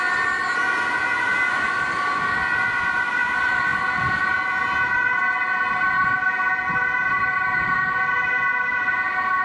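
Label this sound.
ambulance siren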